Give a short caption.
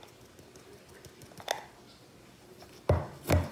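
Four scattered short taps and knocks while Bar Keepers Friend powder and water are stirred into a paste.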